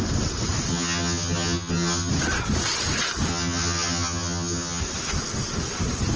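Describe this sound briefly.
Kayak hull sliding and scraping down a snow slope: a steady rushing hiss with uneven low rumbling bumps, mixed with wind blowing across the microphone.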